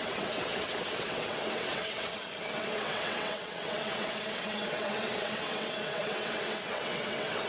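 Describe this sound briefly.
Steel wheels of a freight train's covered hopper cars running past on the rails close by: a loud, steady rush of wheel and rail noise with a faint, steady ringing tone running through it.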